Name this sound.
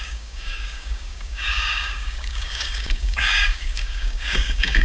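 breathing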